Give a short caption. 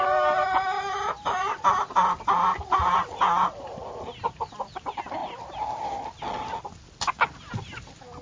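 A flock of chickens, silkies among them, clucking throughout.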